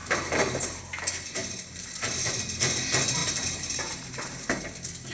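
Irregular knocks and footsteps on a wooden stage, with clicks and rattles of a stage-set door's handle as the door is worked open, over a steady low hum.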